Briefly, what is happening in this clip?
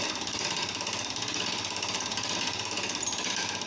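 Hand-cranked laboratory centrifuge being turned, its gear train running with a dense, rapid clicking as the test-tube head spins to settle a precipitate.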